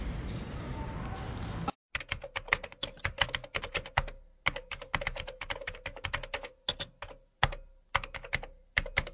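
Computer keyboard typing: a quick, irregular run of key clicks with short pauses, starting about one and a half seconds in after a stretch of room tone.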